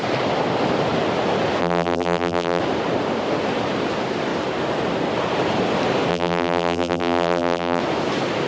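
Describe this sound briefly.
Ocean surf.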